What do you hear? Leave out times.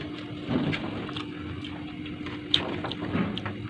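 Close-up eating sounds: chewing and small wet mouth clicks as rice and vinegar-stewed milkfish are eaten by hand. A steady low hum runs underneath.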